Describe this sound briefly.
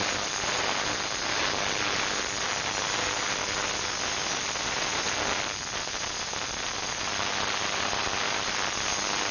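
Ultrasonic cleaner running: a steady hiss and buzz of cavitation in the water-filled tank.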